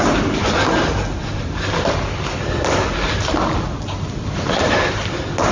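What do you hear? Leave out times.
A person doing full burpees on a hard hall floor.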